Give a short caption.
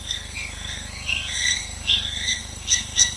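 African wild dog twittering.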